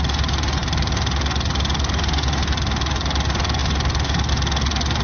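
Film projector running: a fast, even mechanical clatter over a steady hiss.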